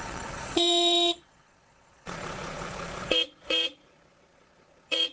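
Newly installed pair of aftermarket red disc horns from a CATuned off-road horn kit on a Mercedes Sprinter being sounded: one loud half-second blast about a second in, then three short toots. A steady rushing noise runs under the first blast and again just before the toots.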